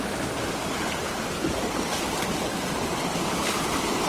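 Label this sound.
stream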